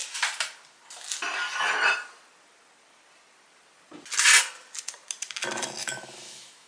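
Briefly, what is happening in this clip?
Kitchen handling sounds at a two-slot pop-up toaster: a string of clicks, rustles and clatters as bread slices go into the slots and the toast is lifted onto a ceramic plate with metal tongs.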